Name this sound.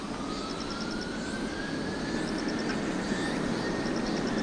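jet engine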